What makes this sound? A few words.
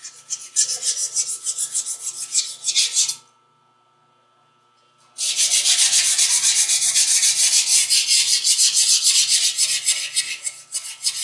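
metal filing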